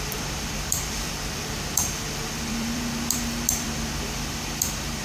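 Computer mouse clicking: about six short, sharp clicks at irregular intervals over low room tone.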